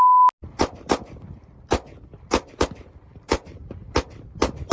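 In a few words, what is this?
gunshot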